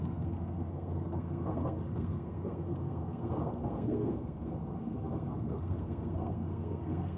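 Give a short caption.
Inside a Virgin Trains Class 390 Pendolino electric train running at speed: a steady low rumble and hum of the carriage on the rails.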